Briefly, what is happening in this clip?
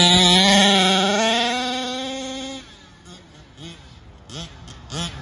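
HPI Baja 5B petrol RC buggy's small two-stroke engine, geared 19/55, revving hard in repeated bursts of throttle, its pitch climbing and falling with each run.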